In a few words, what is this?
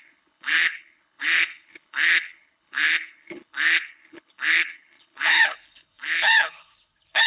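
duck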